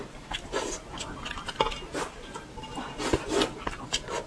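Chopsticks clicking and scraping against a steel bowl as fish is picked out of braised fish broth, with close-miked eating sounds between the clicks.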